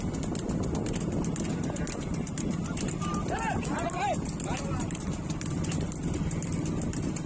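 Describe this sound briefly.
Bulls' hooves clattering on a paved road as a pair of racing bullocks pull a flatbed wooden cart at speed, over a steady low hum.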